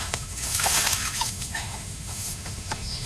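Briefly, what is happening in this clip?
Hands splashing and rinsing eggs in a shallow stream, with water trickling and sloshing.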